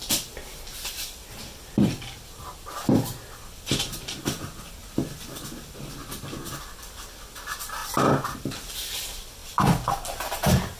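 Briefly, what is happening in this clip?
Scattered light knocks, clicks and rustles from hands handling ceramic tiles, a baby wipe and small paper cups on a covered work table.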